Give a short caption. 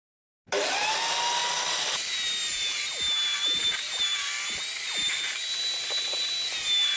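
A portable benchtop table saw rips lengthwise through a square wooden post.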